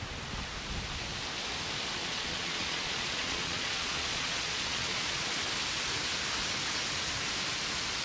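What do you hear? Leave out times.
Waterfalls pouring in many thin streams off a rock bluff onto the rocks below.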